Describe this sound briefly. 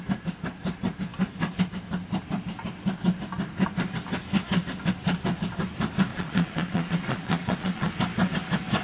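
GWR 0-6-2 'Taffy tank' 6695 steam locomotive working a train, its exhaust beating in a rapid, even rhythm that grows steadily louder as it approaches.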